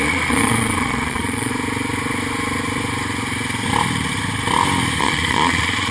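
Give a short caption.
Quad bike (ATV) engine running as it rides a rough dirt trail, its pitch rising and falling with the throttle, with short knocks and rattles over the bumps.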